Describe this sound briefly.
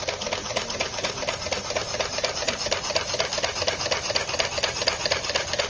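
Homemade mini steam engine running at speed, its cylinder and connecting rods making a rapid, even, clattering rhythm.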